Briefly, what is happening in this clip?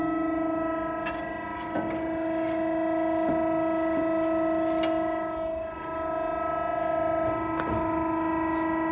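Kingsland 85XS hydraulic punch and shear running idle, its 7.5 kW motor and hydraulic pump giving a steady whine. A few metal clanks sound as a steel flat bar is handled on the machine's tables.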